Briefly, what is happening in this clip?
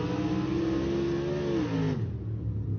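Pickup truck engines revving hard and accelerating down a dirt drag strip, the pitch climbing and dropping through the gears, in several short runs that cut off abruptly.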